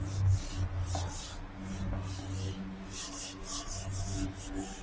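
Handheld whiteboard eraser rubbing across a whiteboard in repeated back-and-forth wiping strokes. The strokes come faster and closer together in the second half.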